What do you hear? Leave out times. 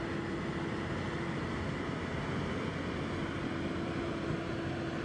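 Challenger MT765D rubber-track tractor working under load, its engine running steadily while the towed rotary plough churns through dry soil.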